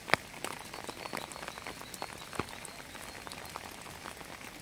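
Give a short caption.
Steady rain falling on shrubs and leaves, with sharp drops landing among the steady hiss.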